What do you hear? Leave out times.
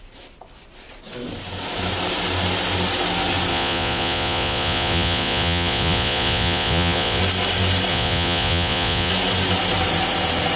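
A few sharp taps.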